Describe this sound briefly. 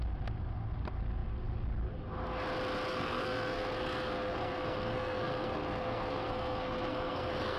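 Snowcat grooming machine running steadily under load as it climbs, its engine and drive loud from the cab with a constant high hum over the rumble.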